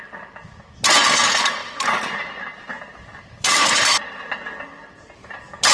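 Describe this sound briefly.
Steel barbell weight plates clanking loudly.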